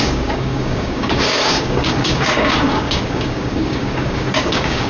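Chalk writing on a blackboard: a run of sharp taps and short scratching strokes, with one longer, louder scrape about one and a half seconds in. A steady low hum sits underneath.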